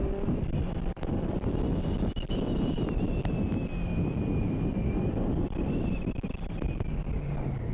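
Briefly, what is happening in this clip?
Kawasaki Ninja 1000's inline-four engine heard from the rider's helmet microphone.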